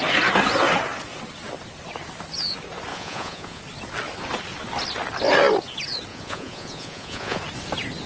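Sounds of African elephants around a newborn calf: a short, rough, noisy burst at the start and another about five and a half seconds in, with faint short high chirps in between.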